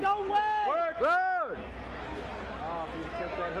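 Loud yells from a ringside spectator close to the microphone: a few quick shouts, each rising and falling in pitch, in the first second and a half. They give way to fainter crowd hubbub with one more distant shout.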